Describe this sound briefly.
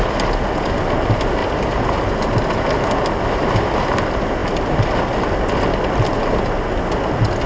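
Heavy rain pelting a car's roof and windscreen, heard from inside the cabin, with the car's engine running low underneath at a crawl.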